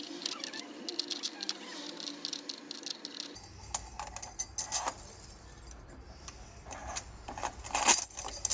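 Brass Sargent RA key blanks clinking and jangling against each other and the metal pegboard hook as a stack is slid onto it by hand, with louder clinks about four and a half seconds in and again near the end.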